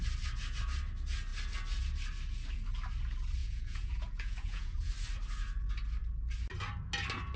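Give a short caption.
Continuous rough rubbing and scraping, made of many quick strokes, over a steady low rumble.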